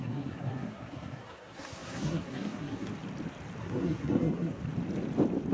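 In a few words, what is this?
wind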